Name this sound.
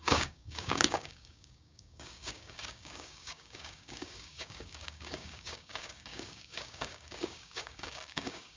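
slime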